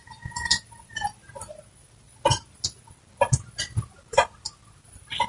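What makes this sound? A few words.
clicks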